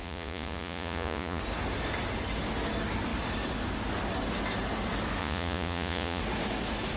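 Sawmill log yarder running steadily while its winch hauls logs in on the line: a continuous rumble with a faint steady hum.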